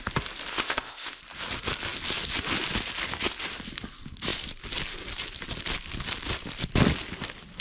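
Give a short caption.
Plastic bubble-wrap bag crinkling and crackling as it is handled and unwrapped, in dense irregular bursts.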